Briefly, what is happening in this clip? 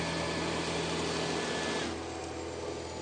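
Dyson 360 Vis Nav robot vacuum running, a steady motor drone with a high whine.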